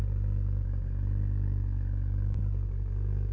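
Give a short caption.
Mitsubishi Lancer Evolution X's turbocharged 2.0-litre four-cylinder being started.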